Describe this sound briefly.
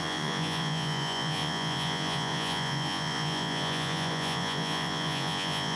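Electric multirotor (quadcopter) motors and propellers running steadily in flight.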